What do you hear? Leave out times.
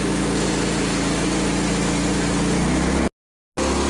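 Engine of a Hud-Son HFE30 Homesteader portable band sawmill running steadily under load while its band blade saws through a hard maple log.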